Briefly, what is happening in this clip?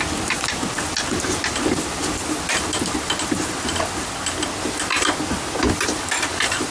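European badger foraging with its snout along a log, making irregular small clicks and rustles.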